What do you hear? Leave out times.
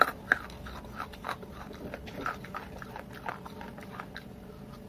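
Close-miked crunching and chewing of clay mixed into a wet, creamy paste, with multani mitti (fuller's earth) among the clay. The crunches come as bursts of sharp, crackly bites with short pauses between mouthfuls.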